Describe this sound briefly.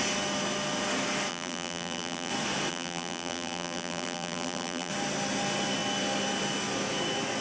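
Steady hum and whine of running industrial machinery, with several steady tones over a noisy background.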